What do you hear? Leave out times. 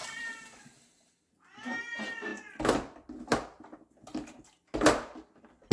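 A domestic cat meowing repeatedly, about four drawn-out meows.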